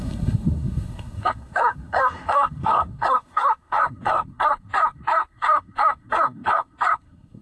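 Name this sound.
turkey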